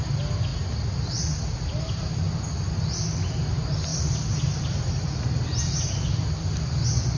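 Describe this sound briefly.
Steady high-pitched insect chorus.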